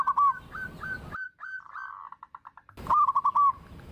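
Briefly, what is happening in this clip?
Female zebra dove (perkutut) calling: rapid phrases of short, repeated cooing notes, many dipping slightly in pitch, separated by brief pauses.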